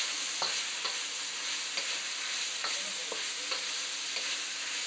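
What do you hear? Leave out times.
Beef and onions sizzling in a wok during stir-frying, with the spatula scraping and knocking against the pan in irregular clicks as the food is tossed.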